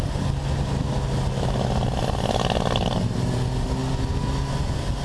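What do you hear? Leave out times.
A motorcycle engine running under way as heard on board the bike, its revs rising and falling as it accelerates and eases, with road and wind noise.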